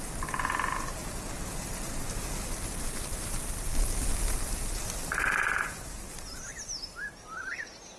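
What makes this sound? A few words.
frog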